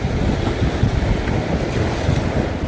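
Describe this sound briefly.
Sea surf washing and foaming against a rocky shore in a steady rush, with wind rumbling on the microphone.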